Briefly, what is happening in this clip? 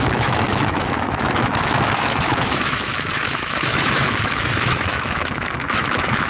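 Steady rushing noise of a moving boat's wash and wind buffeting the microphone.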